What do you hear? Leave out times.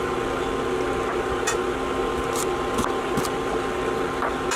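Knife cutting vegetables (yellow pepper, broccoli) directly on a marble countertop: scattered sharp knocks of the blade hitting the stone, about a dozen, irregularly spaced.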